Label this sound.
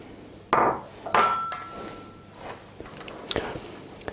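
mixing bowl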